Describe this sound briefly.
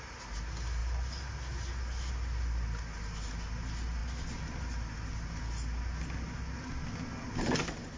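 City bus engine running.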